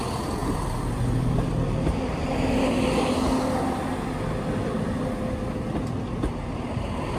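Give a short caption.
ScotRail Class 170 Turbostar diesel multiple unit running past along the platform, its underfloor diesel engines humming steadily.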